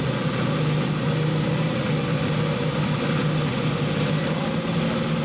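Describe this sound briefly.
Car engine idling steadily, its pitch holding even.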